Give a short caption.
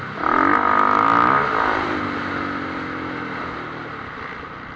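Motocross bike engine heard from the bike itself while racing on a dirt track: the throttle is opened and closed over and over, the revs climbing in rising sweeps through the gears and falling away between straights and corners.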